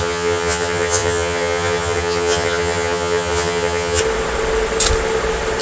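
Close-up eating sounds of chicken and rice eaten by hand: irregular wet clicks and smacks of chewing and lip-smacking, the sharpest about four and a half seconds in, over a steady hum.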